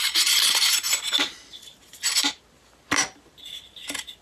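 A new bearing being pushed and worked by hand into the end of a Dyson DC07/DC14 vacuum brush bar: scraping for about the first second, then three sharp clicks about a second apart as it starts to go in, with a few faint ticks near the end.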